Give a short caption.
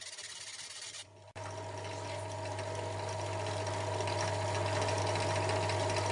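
Drill press spinning an abrasive cut-off disc, mounted on a bolt in its chuck, grinding a nail nick into a knife blade held in a wooden jig.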